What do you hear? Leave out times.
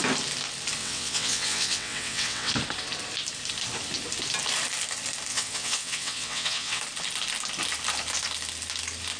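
Chicken pieces sizzling in oil in a frying pan, with the clicks and scrapes of tongs turning them.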